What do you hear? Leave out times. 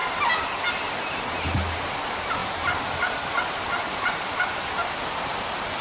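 Wild turkey gobbler gobbling.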